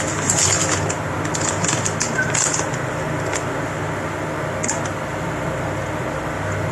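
Hands handling the contents of an open motherboard box: scattered small clicks and light rustles of cardboard, paper and plastic. The loudest click comes about two and a half seconds in, and a single one near five seconds, over faint room tone.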